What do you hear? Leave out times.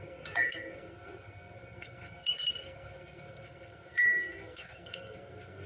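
A utensil clinking and tapping against the glass jar of a Tough Mama blender as cooked vegetables are added; three of the clinks ring briefly.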